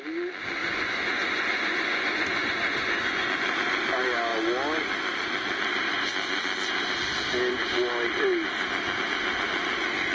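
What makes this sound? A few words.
radio receiver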